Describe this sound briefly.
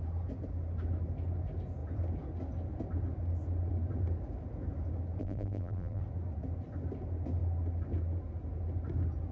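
Tokyo Monorail train running along its elevated guideway, heard from inside the front car: a steady low drone over the rumble of its rubber tyres on the concrete beam, with faint scattered ticks.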